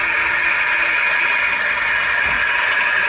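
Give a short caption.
Model railway diesel locomotives running on a layout: a steady buzzing hum.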